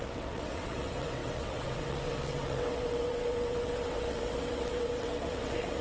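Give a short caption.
Mitsubishi Fuso Canter light truck's diesel engine running steadily under load as it climbs a hairpin bend, with a steady hiss over it.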